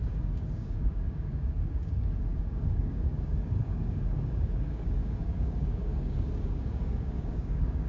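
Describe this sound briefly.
Steady low rumble of a car driving along, road and engine noise heard from inside the cabin.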